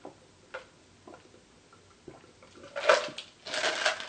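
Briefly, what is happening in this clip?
Eating and drinking sounds: after a quiet stretch of chewing, several short bursts of sipping and swallowing from a plastic cup, with small clatters of the cup.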